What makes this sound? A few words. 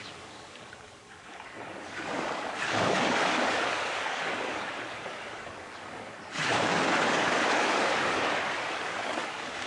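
ocean waves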